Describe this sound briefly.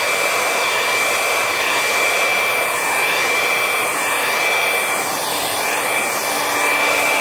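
Handheld hair dryer running steadily, a constant rush of air with a high whine, blowing wet poured acrylic paint outward across the canvas to open it into a bloom.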